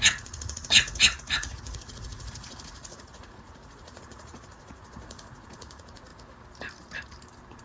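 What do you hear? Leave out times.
White call ducks making faint, short, sharp sounds.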